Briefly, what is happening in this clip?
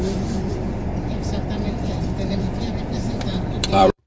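Car engine idling, heard from inside the car.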